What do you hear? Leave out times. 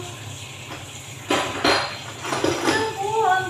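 Dishes and kitchenware clattering against a stainless steel colander as they are washed.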